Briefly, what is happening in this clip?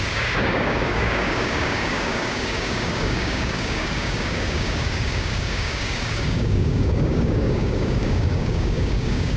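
Heavy thunderstorm: a steady downpour of rain with a low rumble of thunder underneath.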